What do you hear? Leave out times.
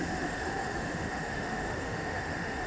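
Sendai Subway Tozai Line 2000 series train running between stations: a steady rumble of wheels on rail under a motor whine.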